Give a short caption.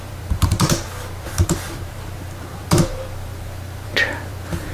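Keystrokes on a computer keyboard, coming in short irregular clusters with pauses between them, over a faint steady low hum.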